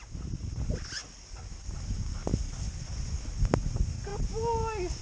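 Wind rumbling on the microphone and hiss of sliding over snow while two golden retrievers tow a rider. About four seconds in there is a single short call that rises and falls.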